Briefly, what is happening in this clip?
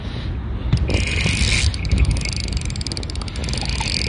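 An ultralight fishing reel being cranked, its gears and anti-reverse giving a fast, even ticking whir as line is wound in on a hooked fish. Wind rumbles on the microphone underneath.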